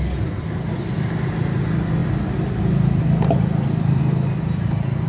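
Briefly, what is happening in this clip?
Steady low hum of a vehicle engine running nearby.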